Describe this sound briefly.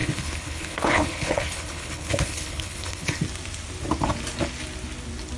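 Chicken wings sizzling in hot oil in a frying pan while they are lifted out with a metal slotted spoon, with several sharp clinks of the spoon against the pan and plate.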